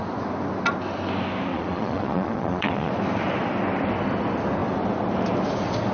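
Snooker safety shot: a sharp click of the cue tip striking the cue ball about half a second in, then a second ball click about two seconds later as the cue ball makes contact up the table, over the steady hush of the arena.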